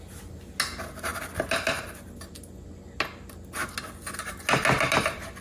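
Metal spoon scraping and knocking against the sides of a metal muffin tin, prying baked egg muffins loose from their cups. Scattered short clinks and scrapes, the loudest cluster about four and a half seconds in.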